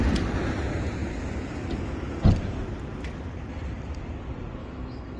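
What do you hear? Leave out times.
A van drives past on the road.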